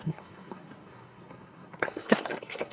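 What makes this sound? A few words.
paper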